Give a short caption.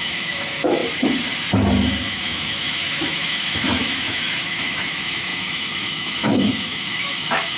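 Wooden offcuts and slabs knocking and clattering as they are tossed into and stacked in a pickup truck's load bed, about a dozen separate knocks spread irregularly, over a steady high hiss.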